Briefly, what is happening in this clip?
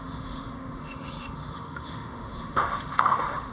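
Water splashing and sloshing beside a kayak.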